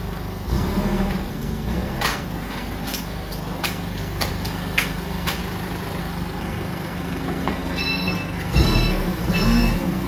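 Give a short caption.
Forklift engine running steadily, its revs rising and falling as it lifts and manoeuvres a load.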